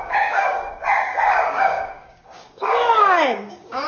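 A pet dog barking a few times, then one long call that falls in pitch near the end.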